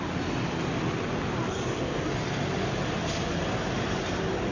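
Steady roadside traffic noise: the engines of passing vehicles running on the road, with a momentary drop-out at the very start.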